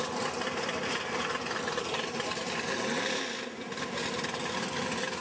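Shelby Mustang's V8 running loudly with a harsh, raspy note in the wet burnout box, its revs dipping and rising once a little past the middle.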